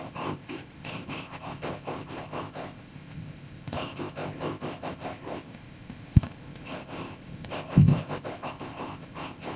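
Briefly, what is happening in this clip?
Pen scratching on paper in quick strokes, the sound of drawing.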